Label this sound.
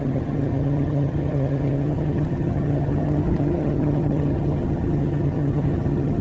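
vehicle engine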